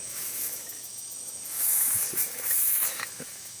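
Crickets or other insects chirring in a thin, steady high drone. About two seconds in there is a second of rustling through grass and pumpkin leaves.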